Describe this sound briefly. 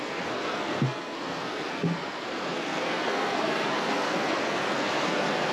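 Steady rushing of a fast creek.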